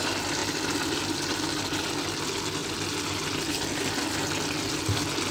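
Tomato sauce with onion and cilantro simmering and sizzling steadily in a frying pan, with a single knock about five seconds in.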